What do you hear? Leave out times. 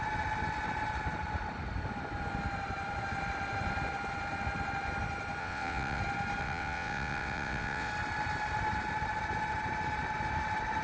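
Electric off-road skateboard's motors whining steadily under way, over a rough rushing noise from the ride.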